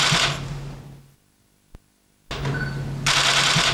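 Camera shutters firing in quick bursts, twice: once at the start and again about three seconds in, each burst lasting about half a second.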